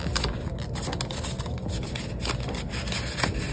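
Paper banknotes and a paper envelope rustling and scraping as the cash is slid in, with scattered small ticks and crinkles.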